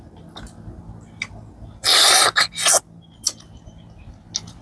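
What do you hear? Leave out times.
A person eating freshwater snails.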